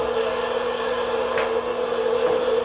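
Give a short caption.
Clausing lathe's electric drive motor running with a steady hum while the chuck stands still.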